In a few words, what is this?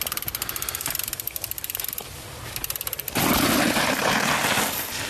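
mountain bike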